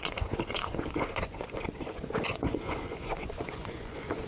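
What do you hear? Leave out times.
A person biting into a McDonald's triple cheeseburger and chewing it, with irregular soft clicks and smacks of the mouth.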